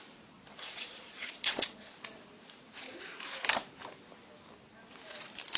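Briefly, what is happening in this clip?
Pages of a thick hardcover comic omnibus being turned by hand: paper rustling and swishing, with several sharp slaps and knocks as pages fall and the book is handled.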